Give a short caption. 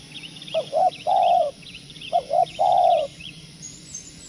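Spotted dove cooing.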